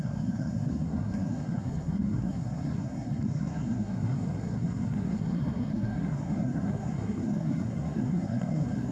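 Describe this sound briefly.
Propane weed burner firing steadily into a small Devil Forge gas furnace: a continuous low rumble of burning gas as the furnace heats up.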